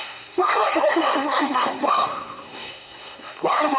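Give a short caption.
A dog barking in three bouts of rapid, repeated barks.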